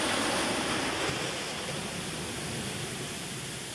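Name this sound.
surf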